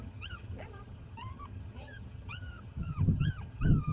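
A dog whining, a run of short high whimpers, each rising and falling in pitch, two or three a second. Two loud, low rushing bursts break in about three and four seconds in.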